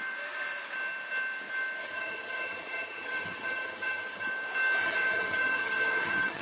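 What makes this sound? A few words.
train horn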